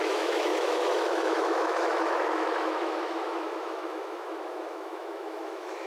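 Steady outdoor street ambience: an even wash of distant noise, thin with no bass, slowly fading away.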